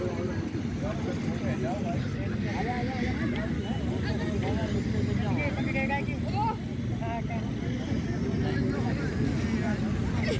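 Outdoor voices of several people talking and calling at a distance, over a steady low rumble.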